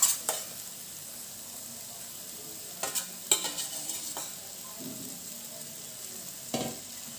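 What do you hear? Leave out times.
A steel spoon scraping and knocking against a coated kadai at irregular intervals as cooked small prawns are added to a spiced onion masala, over a faint steady sizzle of frying.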